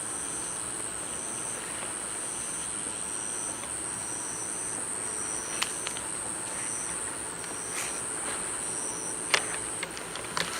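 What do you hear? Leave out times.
Insects singing faintly.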